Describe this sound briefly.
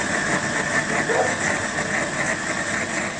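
Homemade gasoline torch for a model steam boiler, burning at full output with a steady rushing flame noise, broken by a few short pops.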